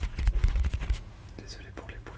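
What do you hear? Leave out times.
Close-miked ASMR tapping: dense runs of quick taps and clicks.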